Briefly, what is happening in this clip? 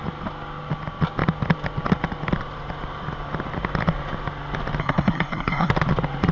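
IVECO trial truck's diesel engine working under load, heard from inside the cab.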